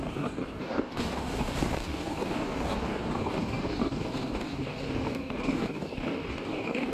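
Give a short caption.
Mountain bike being ridden over rough, rocky trail: tyres rolling over rock, the bike rattling with frequent small knocks, and wind noise on the microphone.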